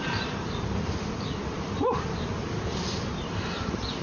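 Honeybees from an opened bee package buzzing in a steady low hum, with one short, louder pitched sound about two seconds in.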